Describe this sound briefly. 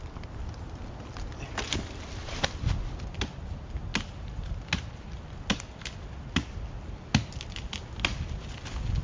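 An axe chopping into a fallen log.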